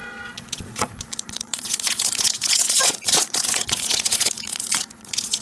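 Foil wrapper of a Pokémon booster pack crinkling and crackling as it is handled and torn open, starting about a second in with a dense run of sharp crackles.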